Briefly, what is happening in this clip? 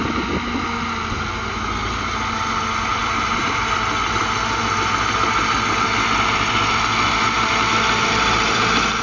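Shantui crawler bulldozer's diesel engine running steadily as the blade pushes a mound of soil.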